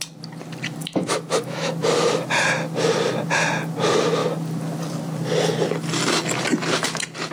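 A person eating a milk-dipped Oreo off a spoon: breathy mouth noises as it goes in, then wet chewing with many small mouth clicks. A steady low hum runs underneath.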